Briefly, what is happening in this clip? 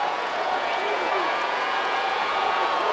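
Ballpark crowd noise: a steady wash of many voices from the stands, with faint scattered shouts.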